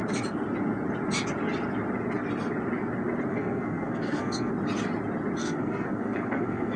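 Steady low background noise of a room, with a few faint scattered ticks.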